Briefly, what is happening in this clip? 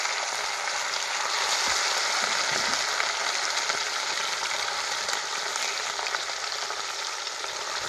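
Chicken pieces deep-frying in hot oil in an aluminium wok.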